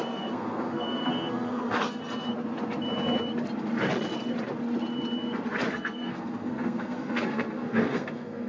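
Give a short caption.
Kobelco SK200 excavator's diesel engine running steadily under load while the steel bucket digs and scrapes through rock and dirt, with frequent knocks and clatters of stones.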